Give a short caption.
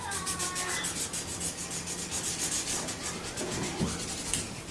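Felt-tip markers scrubbing on paper as two people colour in, a faint, rapid, rhythmic scratching of back-and-forth strokes.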